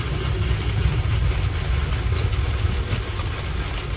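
Steady low rumble under a light hiss, with a few short high chirps now and then.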